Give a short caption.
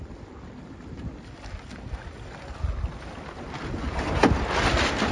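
Wind buffeting the microphone in irregular gusts.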